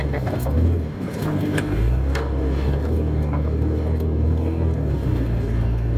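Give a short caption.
Toyota FJ Cruiser's 4.0-litre V6 working hard under load as the truck climbs a steep dirt bank. The engine note changes several times as the throttle is worked.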